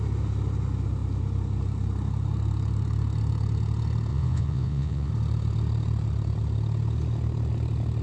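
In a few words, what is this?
tractor engine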